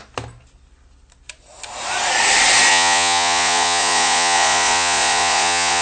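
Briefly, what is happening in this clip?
A few light clicks and knocks.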